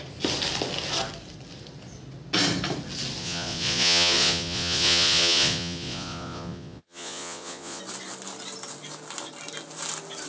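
Plastic bubble wrap crinkling and rustling as it is pulled out of a cardboard box and unwrapped by hand, loudest in the middle. About six and a half seconds in it cuts off abruptly and gives way to quieter, finer crackling.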